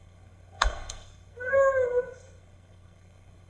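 Two quick clicks about half a second in, then a single short, high-pitched meow from a cat.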